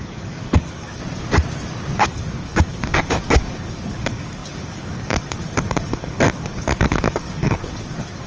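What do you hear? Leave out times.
Irregular sharp clicks and taps, some single and some in quick clusters, over a faint steady hiss.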